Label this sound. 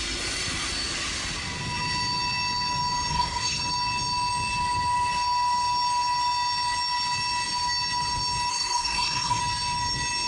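freight train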